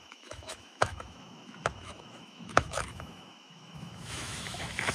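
A few separate sharp clicks or knocks, roughly a second apart, then a low rustling noise building near the end.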